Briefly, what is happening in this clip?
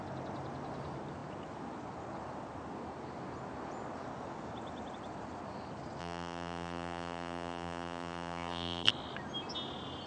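Birds chirping and trilling over a steady outdoor hiss, with a faint low hum from a distant approaching diesel freight locomotive.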